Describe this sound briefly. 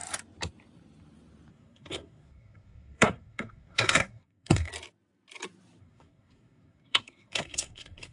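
Close-up handling sounds of computer parts and their packaging: sharp clicks and knocks as box lids and parts are set down and opened, with short sliding rustles.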